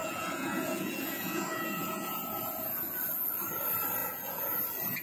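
Jet aircraft turbine running steadily: a rushing noise with several high, steady whining tones over it, and one knock near the end.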